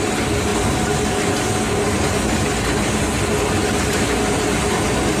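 Wood veneer machine running steadily as a continuous sheet of veneer feeds over its rollers onto a stack: an even mechanical noise with a faint steady hum.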